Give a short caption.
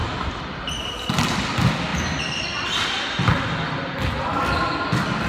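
Indoor volleyball rally: the ball is struck again and again with sharp slaps, and players call out between the hits, all echoing in a large gymnasium.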